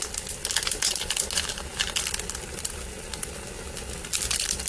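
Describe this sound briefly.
Small plastic seasoning packets crinkling and tearing in repeated bursts as they are opened and squeezed out.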